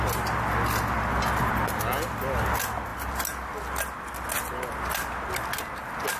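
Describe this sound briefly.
Outdoor ambience.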